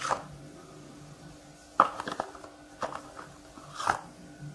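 A few short, sharp taps and clicks about a second apart as Kashmiri chilli powder is added to cauliflower florets in a glass bowl, over a faint steady hum.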